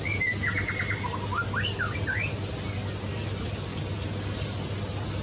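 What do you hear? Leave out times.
Small birds calling in an aviary.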